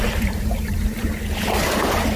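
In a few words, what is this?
sea waves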